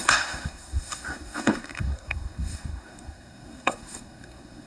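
Handling noise as a flashlight in a clear plastic blister pack is lifted out of a cardboard box: some rustling, then three sharp clicks a second or two apart, getting quieter toward the end.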